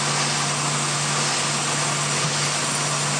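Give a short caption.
Steady factory-floor din from plastics molding machinery: a constant low hum under a continuous broad wash of machine noise, with no break or change.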